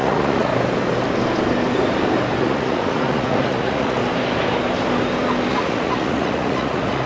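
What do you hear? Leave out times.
Royal Navy AW159 Wildcat helicopter heard at a distance.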